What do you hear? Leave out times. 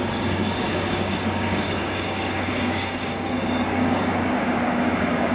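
CrossCountry InterCity 125 (HST) rolling past, its steel wheels squealing in thin, high tones over the steady low drone of the class 43 diesel power car.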